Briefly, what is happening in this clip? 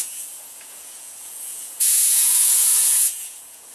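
Gravity-feed compressed-air spray gun, set to about 45 psi, spraying paint.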